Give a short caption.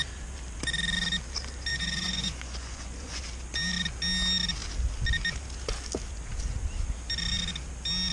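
Handheld metal-detecting pinpointer giving runs of short beeps with a buzz under them, starting and stopping in groups as it is worked through loosened soil over a buried target. Soft knocks of hands working the dirt come in between.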